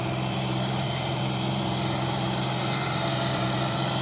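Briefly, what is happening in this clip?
John Deere 5050 tractor's three-cylinder diesel engine running under load as it hauls a trolley heaped with sugarcane, growing steadily louder as it draws nearer.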